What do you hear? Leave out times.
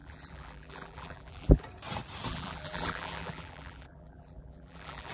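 Thin plastic bag rustling and crinkling as hands open it and work the dough inside.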